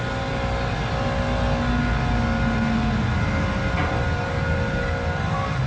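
Gas-powered backpack leaf blower running steadily as it blows leaves.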